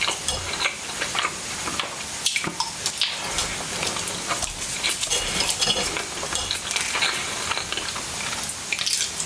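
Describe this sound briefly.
Close-miked eating: wet chewing and mouth sounds of saucy palabok noodles, with a metal fork clinking and scraping on a ceramic plate. Dense crackle and many small clicks throughout.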